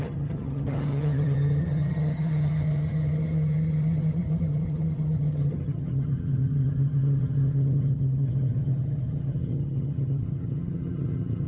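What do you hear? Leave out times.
Race car engine running hard on track.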